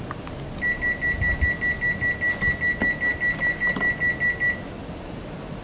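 Panasonic air conditioner's indoor unit beeping: a fast run of short, high beeps at one steady pitch, about five a second, for about four seconds. In check mode this long beeping signals that the code shown on the remote, H00 (no abnormality detected), matches the unit's stored error code.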